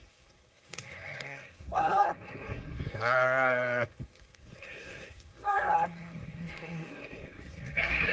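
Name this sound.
sheep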